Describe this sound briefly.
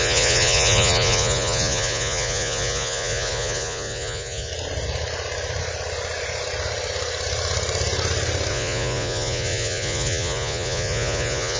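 An engine idling steadily with a low hum.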